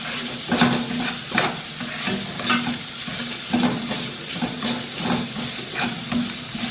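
Chicken and vegetables sizzling in a non-stick kadai over a raised flame while a spatula stirs and scrapes through them. The strokes come about one to two a second over a steady frying hiss.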